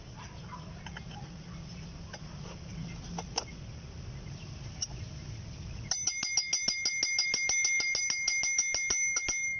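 A fast run of metal taps, about seven a second for some three seconds, on a pressure washer pump's belt pulley as it is fitted onto the pump shaft. The metal pulley rings with a steady high tone that lingers briefly after the last tap.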